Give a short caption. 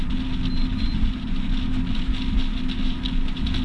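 Bass boat's outboard motor running under way, a steady engine note over a loud rushing wash.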